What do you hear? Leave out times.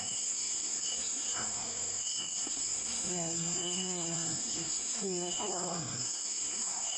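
Steady chorus of crickets: a continuous high trill.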